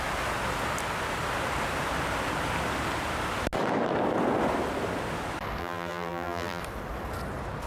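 A firecracker goes off underwater in a fountain pool about four seconds in: one sharp bang, then the splash of the thrown-up water falling back. Steady rushing of the fountain jets runs underneath.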